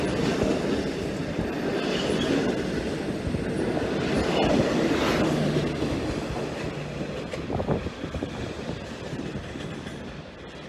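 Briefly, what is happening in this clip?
Steam locomotive R761 and its red passenger carriages passing close by: a loud, steady rumble of wheels on rail with clickety-clack and occasional sharp clacks.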